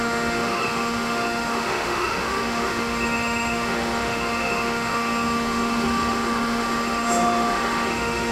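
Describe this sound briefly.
Enshu GE460H horizontal machining center's spindle whining steadily at high speed, finishing its spin-up in the first moment, with a hiss of coolant spraying inside the enclosure.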